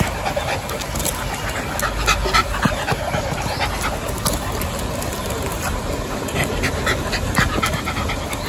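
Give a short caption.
Shiba Inu panting steadily, with scattered small clicks.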